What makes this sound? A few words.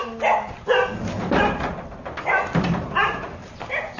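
dog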